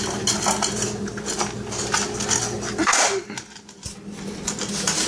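Cats eating from bowls on a tile floor: a run of small clicks and clinks of food against the bowls, with one louder clatter about three seconds in.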